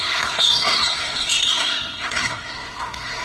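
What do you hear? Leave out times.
A basketball dribbled hard on a hardwood gym floor, with sneakers squeaking in short, high chirps as the players cut; several bounces and squeaks.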